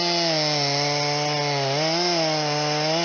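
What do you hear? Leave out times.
Stihl MS 362 two-stroke chainsaw cutting into a spruce trunk at full throttle, its engine pitch wavering as the chain bites into the wood.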